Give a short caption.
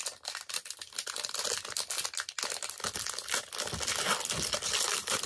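A foil Pokémon booster pack being torn open and crinkled in the hands.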